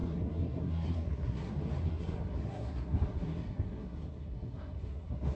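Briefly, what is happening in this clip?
A train running with a steady low rumble.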